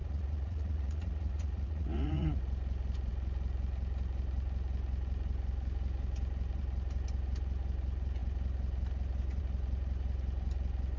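Truck engine idling steadily, heard inside the cab, with a constant low hum. It is left running to cool down because it is hot from high-speed driving.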